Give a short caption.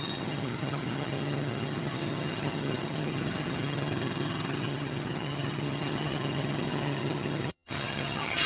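Busy street traffic of motorbikes and cars: engines running steadily, with short horn beeps several times and people's voices nearby.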